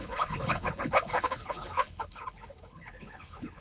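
Domestic chickens clucking in a coop: many short, irregular clucks overlapping.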